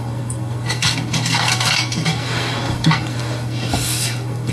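Light metallic clicks and clinks of drawing pins being handled and pressed in to fix a paper sheet down, with short bursts of paper rustling. A steady low hum runs underneath.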